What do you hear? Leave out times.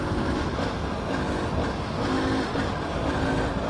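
Aprilia SX125's single-cylinder four-stroke engine running while riding, buried in steady wind rumble on the helmet microphone.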